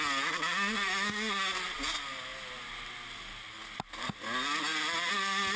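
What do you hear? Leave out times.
Honda CR 125 two-stroke motocross engine with a Mugen cylinder and FMF exhaust, heard from the rider's helmet, revving up and falling back again and again as the throttle is opened and shut through corners and onto a straight.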